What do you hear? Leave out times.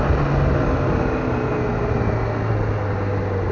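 Yamaha YZF-R6 600 cc inline-four engine under way at town speed.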